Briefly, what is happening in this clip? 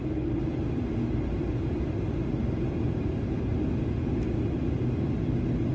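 Cabin noise of a Boeing 737-800 in flight, heard from a window seat beside the wing: a steady low rumble of its CFM56-7B engine and the airflow.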